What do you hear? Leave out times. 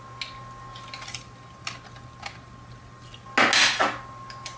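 Scattered clicks, taps and knocks of plastic blaster parts and metal rods being handled and fitted together.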